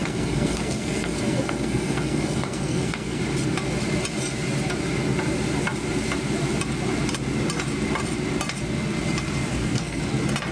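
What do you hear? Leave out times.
Egg fried rice sizzling on a flat steel teppanyaki griddle while two metal spatulas scrape, toss and clack against the hot plate.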